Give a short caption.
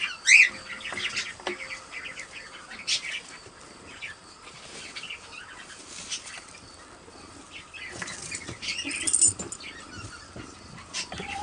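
Wood-shaving bedding rustling and crackling in irregular bursts as kittens tussle and roll in it.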